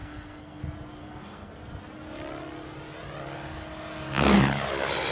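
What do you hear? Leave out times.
Align T-Rex 550E electric RC helicopter in aerobatic flight: a high motor and rotor whine with blade noise rising and falling in pitch as the rotors load and unload. It fades as the helicopter climbs far away.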